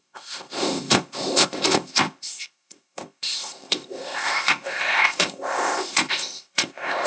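Small magnetic balls being handled: a dozen or so sharp clicks as balls snap together, with stretches of crackly rattling as rows of balls roll and shift against each other.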